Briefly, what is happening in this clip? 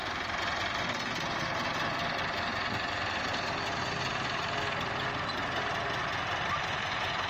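IMT 577 tractor's diesel engine working while the tractor drags a rear scraper blade through a heap of earth and dung.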